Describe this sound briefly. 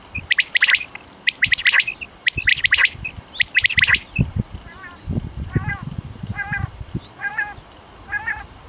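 Common quail calling.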